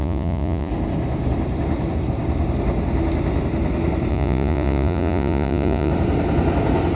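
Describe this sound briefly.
Heavy earthmoving machinery's diesel engine running steadily.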